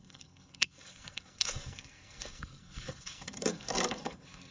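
A sharp click just under a second in, then several bursts of rustling and crunching that grow louder toward the end. It is the sound of handling on a shore of dry reed stalks and sand.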